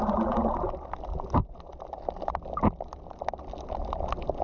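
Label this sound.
water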